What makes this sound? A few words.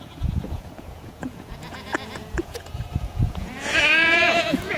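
lamb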